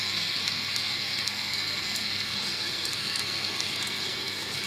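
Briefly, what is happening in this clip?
N scale model passenger train rolling past on the track: a steady mechanical whir and rattle of small metal wheels on rail that slowly fades as the cars go by.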